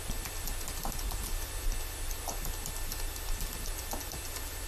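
Typing on a computer keyboard: a run of quick, irregular key clicks, over a faint steady low hum.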